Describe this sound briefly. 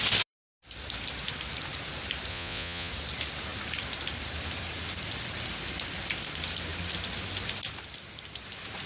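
Heavy rain falling on wet pavement and running water, a steady hiss broken by three short gaps of silence. In the quieter middle stretch, separate drops can be heard pattering.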